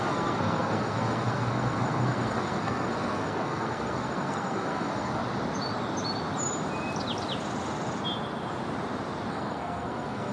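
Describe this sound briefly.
Steady outdoor rushing noise.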